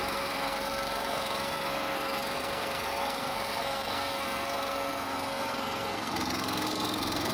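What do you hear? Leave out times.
Small engine of a compact mini loader running steadily.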